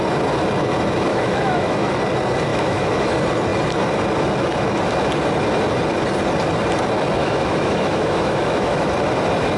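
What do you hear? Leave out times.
Cabin noise of an Embraer 170 on its takeoff run: the twin CF34 turbofan engines run steadily.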